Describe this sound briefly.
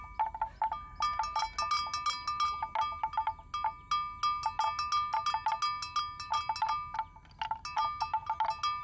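A metal livestock bell on a grazing water buffalo clanks in irregular runs of quick strikes, separated by short pauses. It rings at the same bright pitch each time.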